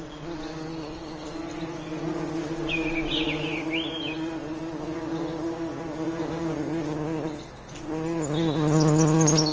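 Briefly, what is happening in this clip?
Bees buzzing steadily.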